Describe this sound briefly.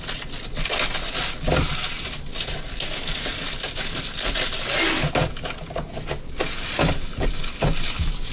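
A few sharp knocks on a tabletop.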